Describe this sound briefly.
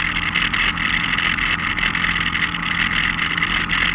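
Off-road vehicle's engine running steadily while it drives a rough dirt trail, under a constant hiss.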